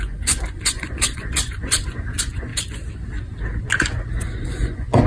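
A pink Distress Oxide spray bottle being pumped quickly, giving short hissing squirts about three times a second, which stop about three seconds in. A single click follows about a second later.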